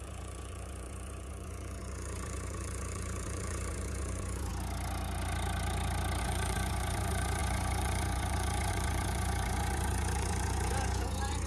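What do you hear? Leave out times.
Swaraj 855 tractor's three-cylinder diesel engine running steadily.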